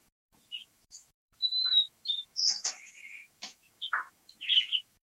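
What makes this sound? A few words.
chicken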